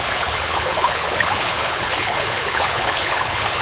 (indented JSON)
{
  "title": "種瓜坑溪, 成功里 - Small streams",
  "date": "2016-04-20 15:03:00",
  "description": "Stream\nZoom H2n MS+XY",
  "latitude": "23.96",
  "longitude": "120.89",
  "altitude": "454",
  "timezone": "Asia/Taipei"
}